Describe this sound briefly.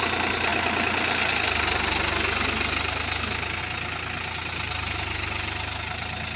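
A New Holland tractor's diesel engine running steadily as it pulls a cultivator between rows of cotton.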